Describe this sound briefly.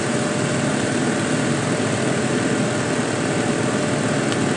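Chopped onions sizzling steadily in a stainless steel pot.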